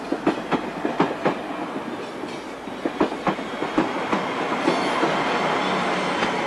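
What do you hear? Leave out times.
Deutsche Reichsbahn double-deck push-pull train passing close by, pushed by a class 243 electric locomotive.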